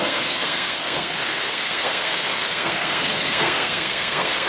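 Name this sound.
steam locomotive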